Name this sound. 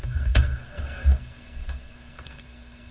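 keyboard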